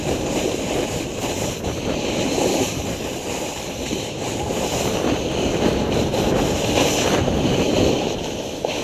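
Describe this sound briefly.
Snowboard sliding and carving over snow, a steady rushing scrape mixed with wind on the microphone.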